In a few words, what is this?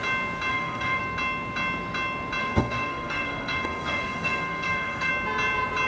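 crossing bell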